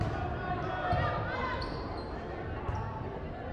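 Shouting voices of volleyball players and spectators echoing in a large gym, with a couple of sharp smacks of the ball being played, one near the start and one about two and a half seconds in.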